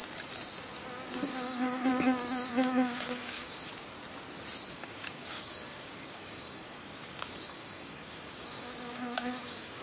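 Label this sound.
insects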